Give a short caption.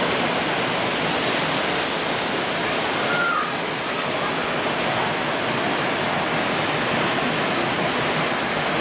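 Waterfall pouring into a pool: a steady, loud rush of falling water.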